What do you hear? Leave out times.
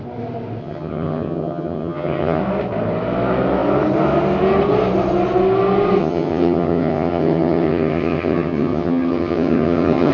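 Sport motorcycles passing through canyon corners one after another, their engines rising in pitch as each approaches and falling away as it goes by, in separate passes that cut off suddenly. One of the bikes is an Aprilia sportbike.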